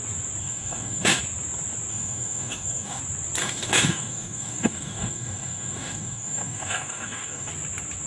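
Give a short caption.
A steady high drone of insects, with about five sharp knocks spread through it.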